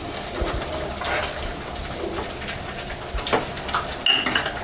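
Plastic ladle stirring a simmering coconut-milk chicken stew in a metal pan, with a low steady bubbling and soft scrapes and taps against the pan. About four seconds in there is one sharper knock with a brief ring.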